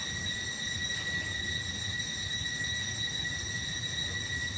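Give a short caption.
Steady high-pitched insect drone holding one unchanging pitch, over low outdoor background rumble.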